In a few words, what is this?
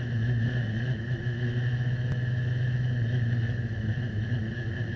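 race car engine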